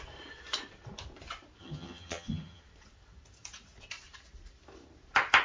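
Light crinkling and small taps as a foil trading-card booster pack wrapper and the cards inside are handled. A brief vocal sound comes shortly before the end.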